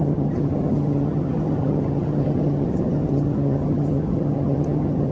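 Steady, even cabin noise of a Boeing 737 MAX 8 in flight, from its CFM LEAP-1B engines and the air rushing past, heard from a window seat as a deep, constant rumble.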